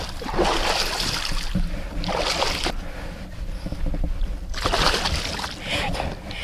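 Water splashing and sloshing around a small fishing kayak in three bursts of a second or so each, with quieter stretches between.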